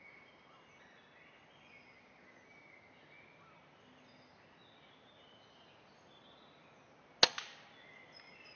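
A single shot from a Daystate Wolverine pre-charged pneumatic air rifle, a sharp crack with a brief tail about seven and a half seconds in, against faint woodland birdsong.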